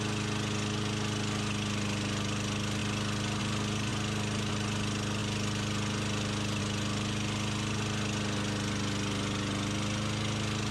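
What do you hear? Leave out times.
Craftsman rear-wheel-drive self-propelled lawn mower's 6.5 HP Tecumseh engine running steadily at one speed, with slight wavers in pitch now and then.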